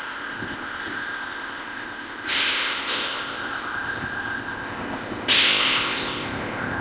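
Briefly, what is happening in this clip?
Two Amtrak GE Genesis diesel locomotives idling at a station stop, with sharp hisses of compressed air being released.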